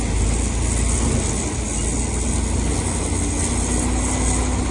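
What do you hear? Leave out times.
Heavy diesel engines of a loaded mining dump truck pulling away and driving past, with a Komatsu PC450LC excavator's engine running nearby.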